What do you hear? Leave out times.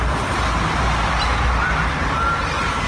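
Steady outdoor background rumble and hiss.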